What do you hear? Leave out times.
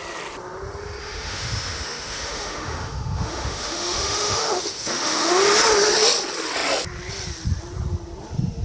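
1/5-scale RC snowmobile's 550-class brushless electric motor whining, rising and falling in pitch several times as the throttle is worked. Its studded track hisses through wet snow and slush.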